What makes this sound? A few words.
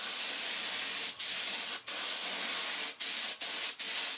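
spray gun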